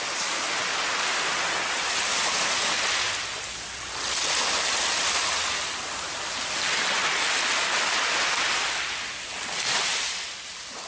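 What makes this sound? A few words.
ocean waves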